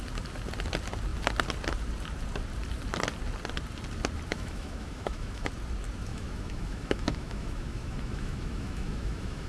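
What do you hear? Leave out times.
Steady rain falling.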